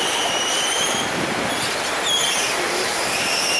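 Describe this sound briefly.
Steady noise of city traffic and building-site activity.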